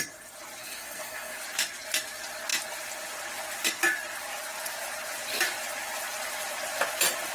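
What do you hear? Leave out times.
Shrimp scampi cooking in butter and garlic in a pan, a steady sizzle. Frequent sharp clicks of a utensil or pan sound through it.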